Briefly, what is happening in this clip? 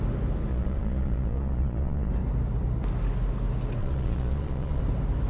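Fishing boat's engine idling, a steady low hum.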